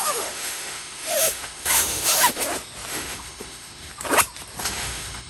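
Sleeping bag being unzipped and spread over a camp cot: a series of quick rasping swishes of zipper and fabric, the sharpest about four seconds in.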